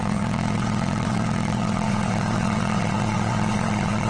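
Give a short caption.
BMW N20 2.0-litre turbocharged four-cylinder with its mufflers deleted.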